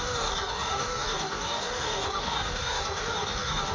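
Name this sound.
starter motor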